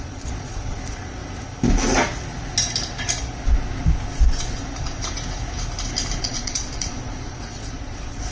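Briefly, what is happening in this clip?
Small metal coaxial connectors being handled and fitted together by hand, with an F-female to SMA-male adapter going onto a fiber-optic receiver. A few scattered clicks and taps come first.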